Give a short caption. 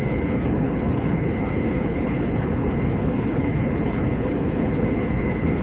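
Steady cabin drone of an Airbus A319 in flight, heard from a window seat beside the engine: jet engine and rushing air with a faint steady whine.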